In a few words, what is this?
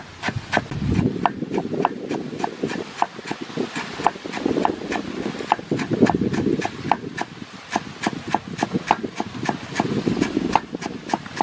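cleaver chopping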